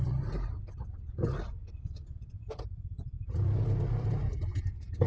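Can-Am four-wheeler's engine running under throttle during a ride. Its growl swells loud at the start, drops to a lower run, then surges again about two-thirds of the way through, with a few sharp knocks in between.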